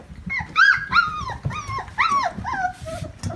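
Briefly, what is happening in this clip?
A litter of 24-day-old Labrador retriever puppies squeaking and whining in many short, falling calls.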